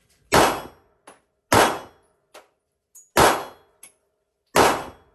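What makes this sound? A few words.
pistol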